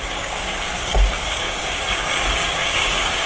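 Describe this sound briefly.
Chicken breast fillets sizzling steadily in hot oil in a pot while they are turned with metal tongs.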